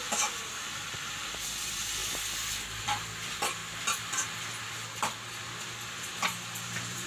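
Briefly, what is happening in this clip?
Metal spoon clinking and scraping in a small metal pan as mushrooms are stirred and fried, over a low sizzle.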